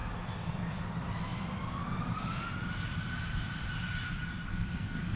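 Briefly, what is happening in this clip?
Airbus A321-211's CFM56-5B turbofan engines spooling up for takeoff. A rising whine climbs in two steps with a short pause part-way.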